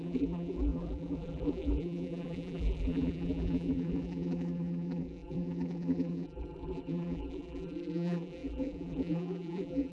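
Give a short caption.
Yamaha YZ250F four-stroke single-cylinder motocross engine racing hard, heard close up: its pitch climbs under throttle and drops back again and again through gear changes and corners.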